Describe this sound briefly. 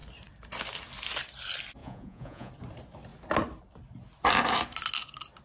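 Close rustling and handling noises as things are picked up off a table.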